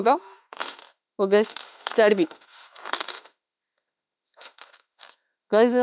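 Small metal pieces and keys clinking and dropping onto a wooden tabletop around a homemade electromagnet: a couple of short metallic jingles, then a few faint light clicks near the end. Brief wordless vocal exclamations come between them.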